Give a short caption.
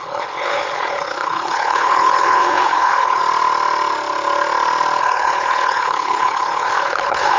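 Dirt bike engine under way on a sandy trail, revving up and easing off several times with quieter stretches between surges.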